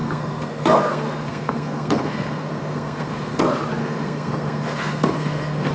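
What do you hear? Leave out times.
Tennis rally.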